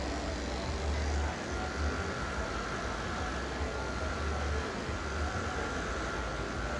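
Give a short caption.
Corded electric hair clipper buzzing with a low, steady hum as it cuts hair, the hum dropping out briefly a few times.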